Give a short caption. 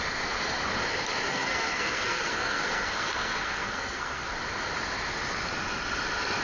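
Sea surf washing and breaking over shoreline rocks, a steady rush of water.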